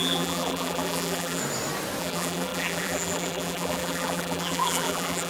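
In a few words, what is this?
birds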